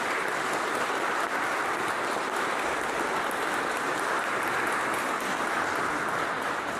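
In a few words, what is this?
applause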